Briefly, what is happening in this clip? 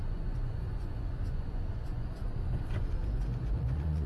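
Low, steady rumble of a car heard from inside its cabin.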